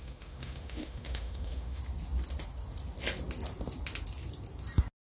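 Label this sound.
burning charcoal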